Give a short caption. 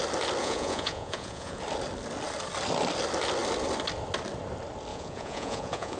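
Skateboard wheels rolling on pavement, a rumble that swells and fades several times, with sharp clacks of the board hitting the ground scattered through it.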